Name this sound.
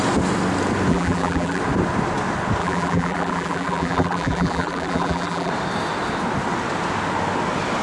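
siren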